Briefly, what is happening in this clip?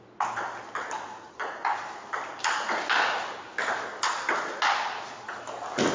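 Table tennis rally.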